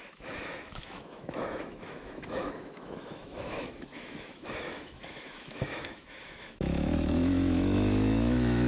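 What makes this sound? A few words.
dirt bike engine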